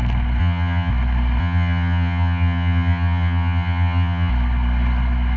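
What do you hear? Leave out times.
Coleman CT200U mini bike's 196cc single-cylinder four-stroke engine running at a steady speed.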